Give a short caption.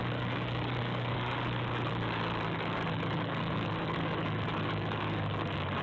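Off-road vehicle engine running steadily under load while driving across sand, its pitch shifting a little a few times, over a constant rushing noise.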